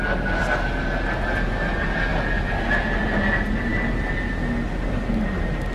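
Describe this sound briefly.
Airplane engine noise: a loud, steady rush with a thin whine that climbs slowly in pitch.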